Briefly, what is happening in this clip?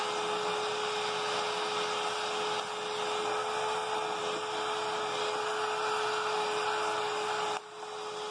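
Hoover WidePath bagless upright vacuum cleaner running on carpet: a steady rush of air with a constant motor whine.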